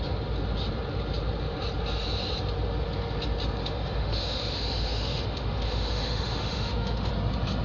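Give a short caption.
Diesel switcher locomotives and a tank car rolling slowly across a road crossing: a steady low engine rumble with the wheels clicking over the rail joints.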